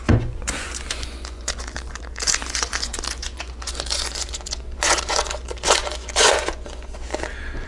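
A Topps foil trading-card pack wrapper being torn open and crinkled by hand: a run of crisp crackles and rips, loudest about five and a half to six and a half seconds in.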